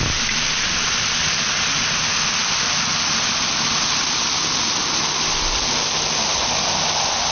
Opening soda can and pouring soda
carbonated, drink, pouring, soda